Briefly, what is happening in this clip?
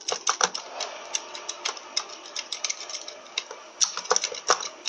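Irregular light metallic clicks and clatter as a clutch drum is rotated back and forth by hand inside a Mazda FN4A-EL automatic transmission case, its clutch plates' teeth catching as they are worked into place on the hub.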